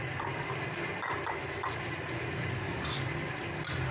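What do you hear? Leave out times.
Wooden spoon scraping and tapping in a glass baking dish as crumbly besan barfi mixture is spooned in and pushed about. There are several sharp knocks.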